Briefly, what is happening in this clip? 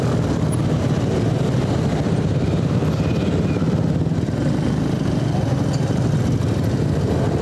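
Motor scooter's small engine running steadily as it rolls slowly through traffic, with road and wind noise over it.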